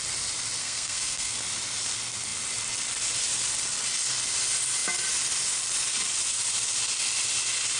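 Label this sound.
sizzling steak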